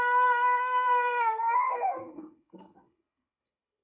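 Young baby's voice: one loud, long cry-like squeal held on a steady pitch, bending up and falling away after about two seconds, followed by a short low grunt.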